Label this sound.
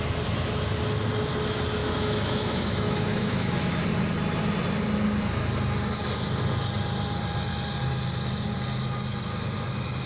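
freight train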